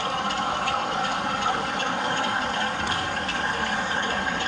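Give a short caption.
Model diesel locomotive engine sound from a sound-fitted model train running steadily on the layout.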